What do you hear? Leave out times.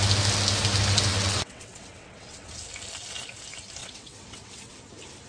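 A few quick strokes of radish on a metal box grater.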